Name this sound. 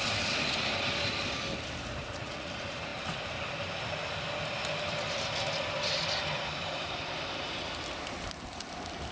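tram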